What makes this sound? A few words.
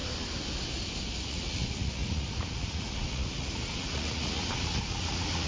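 cicada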